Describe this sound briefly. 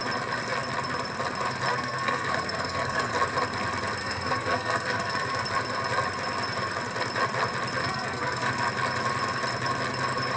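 Small candle-heated lamina flow engine, a Stirling-like thermoacoustic engine with a graphite piston in a Pyrex test tube and a steel flywheel, running steadily with a fast, even mechanical ticking. It is gradually speeding up from about 550 to about 670 rpm.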